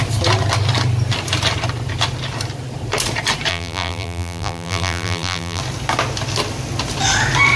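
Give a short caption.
Hands stirring blanched mustard greens in a plastic bowl of ice water, with repeated clicks and knocks of ice cubes against the bowl over a steady low hum.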